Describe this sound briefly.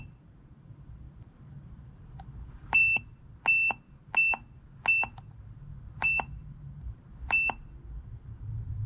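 A 2004 Honda Civic driver's seat belt latch plate clicks in and out of its buckle several times.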